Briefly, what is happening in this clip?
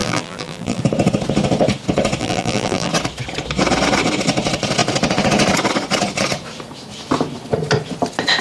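Woodworking tools working a block of wood.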